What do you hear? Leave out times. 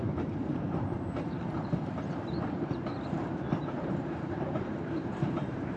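A steam-hauled freight train reversing slowly: its wagons' wheels clicking and clattering over the rail joints.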